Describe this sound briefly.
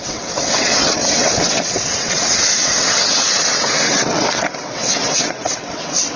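Skateboard rolling fast downhill on asphalt: a loud, steady rush of wheel and wind noise.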